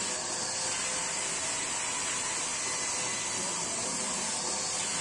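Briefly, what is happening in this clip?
Large sawmill band saw running steadily with its blade ripping lengthwise through a timber log: a continuous high-pitched whine and hiss.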